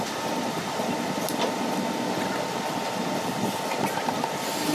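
Steady background noise with a thin constant tone, and a few light clicks as steel bar clamps are handled on a chair frame.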